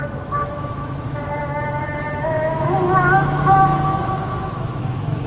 Tehran Province, Tehran, بازار آهنگران، پلاک, Iran - Singing of a Prayer